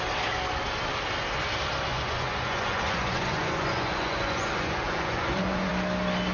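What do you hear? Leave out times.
A vehicle engine running steadily under a constant hiss.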